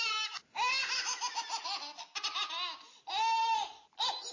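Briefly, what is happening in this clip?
Loud, hearty laughter in repeated bursts that break off and start again several times.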